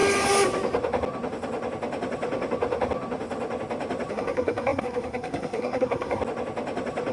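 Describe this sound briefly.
Narrow-gauge steam locomotive working a train with a steady, even exhaust beat.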